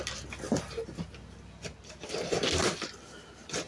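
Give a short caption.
Knife cutting through packing tape and cardboard on a shipping box.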